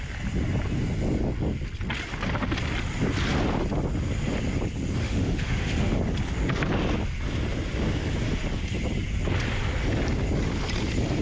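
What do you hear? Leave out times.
Wind buffeting the microphone of a camera riding on an enduro mountain bike, with the tyres rolling over a dirt trail and the bike rattling over bumps.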